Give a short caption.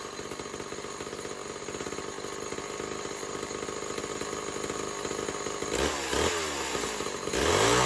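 Homelite Super XL two-stroke chainsaw being cold-started by hand: several quick pulls on the starter cord.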